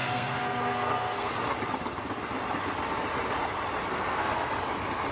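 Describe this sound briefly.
WDM3D diesel-electric locomotive approaching with its engine running over a broad rush of wheel and track noise.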